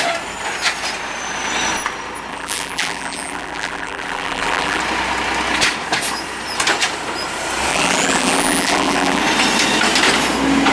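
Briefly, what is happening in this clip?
Amrep automated side-loader arm on a 2005 Peterbilt 320 garbage truck working through several trash carts in a row. Each cycle brings a whine that rises and falls as the arm lifts and lowers, and sharp knocks as the cart is shaken out over the hopper, over the truck's low running engine.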